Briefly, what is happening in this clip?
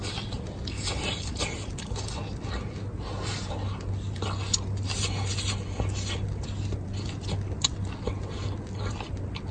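A person chewing a mouthful of charcoal-grilled leek close to the microphone, with many small irregular crunches, over a steady low hum.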